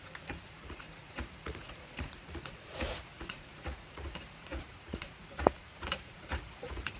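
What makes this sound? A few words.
hand tools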